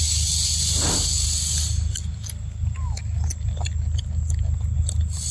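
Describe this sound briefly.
A macaque chewing corn kernels close to the microphone: repeated sharp crunches and clicking bites.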